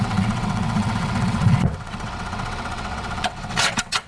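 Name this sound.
record player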